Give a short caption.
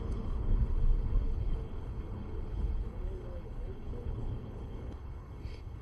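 Low rumbling noise on a chest-mounted camera's microphone while an angler winds in a cast on a baitcasting reel, slowly fading.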